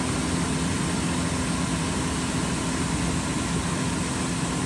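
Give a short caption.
Pitts aerobatic biplane's engine and propeller running steadily in flight, heard from inside the cockpit as a loud, even drone with a steady low hum and rushing air.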